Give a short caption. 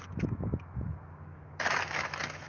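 Footsteps scuffing on dirt and broken cinder block.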